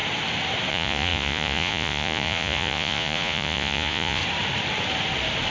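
Water rushing steadily over a concrete weir and tumbling down its stepped spillway.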